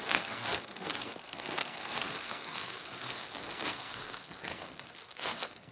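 Plastic mailer bag and the clear plastic bag inside it crinkling and rustling as they are handled, a continuous run of small crackles with a few louder crunches about half a second in and near the end.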